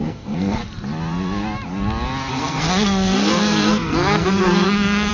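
Motocross bike engine revving on a dirt track, its pitch climbing and dropping again and again as the throttle is worked, growing louder toward the end.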